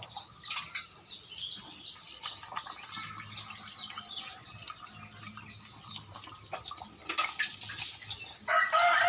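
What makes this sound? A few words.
rooster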